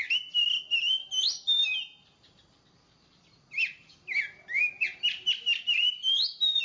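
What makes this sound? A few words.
magpie-robin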